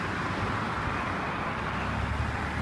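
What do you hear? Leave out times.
Road traffic: cars passing one after another on a multi-lane street, each rising and fading as it goes by.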